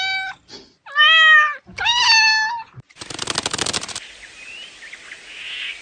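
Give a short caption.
A string of different animal calls, one short clip after another.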